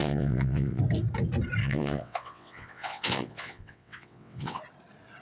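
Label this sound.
skateboard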